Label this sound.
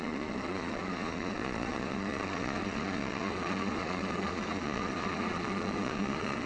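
jet ski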